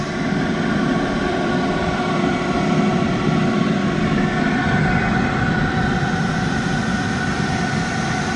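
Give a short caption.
Steady mechanical running noise: a low rumble with a few steady tones that holds level throughout.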